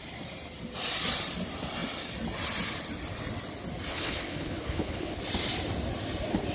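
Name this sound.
steam locomotive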